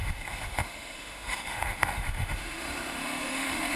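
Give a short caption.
Off-road dirt bike engine running and revving under the rider as it is ridden hard along a rough wooded trail, with frequent short knocks and rattles.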